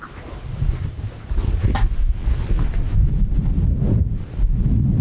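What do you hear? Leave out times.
A soft cloth towel rubbed back and forth right against the microphone, wiping the excess off a hand.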